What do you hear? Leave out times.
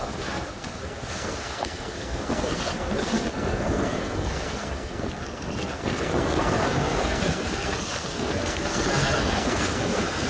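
Strong wind on the microphone, a steady low rush, with choppy sea washing against the hull of a small fishing boat.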